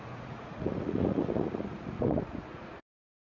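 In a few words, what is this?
siren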